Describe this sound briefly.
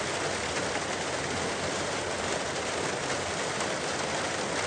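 Steady, even rushing of running water, with no distinct rock impacts or other events standing out.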